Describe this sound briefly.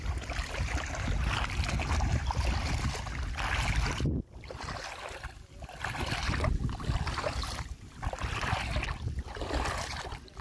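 Strong wind buffeting the microphone, with a heavy rumble that swells and drops in gusts.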